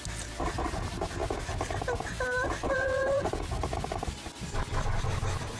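A horse whinnying: one quavering call that starts about half a second in and lasts about three seconds, dipping in pitch and then holding steady before it stops.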